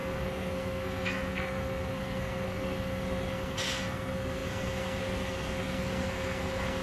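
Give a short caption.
Steady workshop machine hum with several fixed tones. Over it come a handful of brief scrapes and light knocks.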